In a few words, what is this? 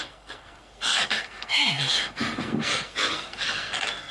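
gasping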